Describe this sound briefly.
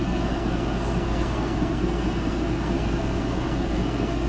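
Steady running noise of a bus heard from inside the cabin: the engine and cabin machinery.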